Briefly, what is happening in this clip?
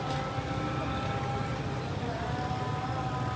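Steady low engine rumble of street traffic, with a long, slightly wavering high tone held over it.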